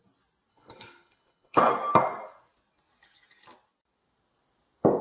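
Glass mixing bowl clinking as the spatula and a glass measuring jug knock against it while flour and water are stirred into a dough. Two clinks about one and a half seconds in, the first ringing on, and two more duller knocks near the end.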